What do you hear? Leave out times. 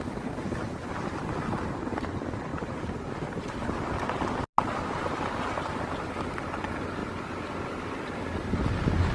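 Vehicle driving slowly on a gravel dirt road, with a steady rumble of tyres and engine.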